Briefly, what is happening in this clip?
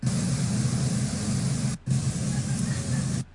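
Heavy rain and rushing floodwater, a steady loud roar, with a car pushing through the flooded street.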